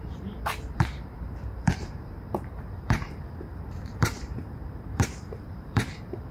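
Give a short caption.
Basketball being dribbled on an outdoor hard court.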